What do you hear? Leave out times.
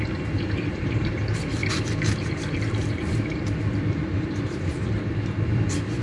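Kitchen knife slicing a tomato held in the hand, with scattered small clicks and soft drops as pieces fall into a steel bowl of vegetables. A steady low hum runs underneath.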